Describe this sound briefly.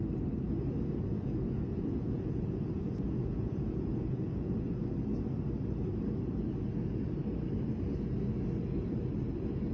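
Steady low roar inside the cabin of an Airbus A220 airliner in flight: engine and airflow noise heard from a window seat.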